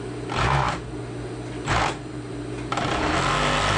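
Industrial sewing machine stitching in three short runs, the last the longest, over the steady hum of its motor.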